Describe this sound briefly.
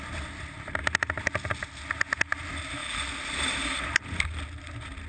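Snowmobile engine running at a steady cruise, its pitch dipping and rising a little.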